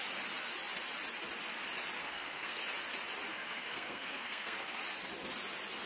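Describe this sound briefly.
Train wagons rolling directly over the rails overhead, their steel wheels making a loud, steady rushing rumble with a thin high whine above it.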